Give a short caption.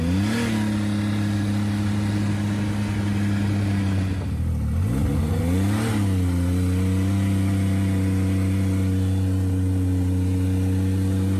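Snowmobile engine running steadily under way.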